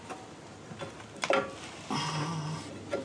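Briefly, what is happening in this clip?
A few sharp metallic clicks and knocks, spaced irregularly, as rear drum-brake hardware on the backing plate is handled and shifted by hand.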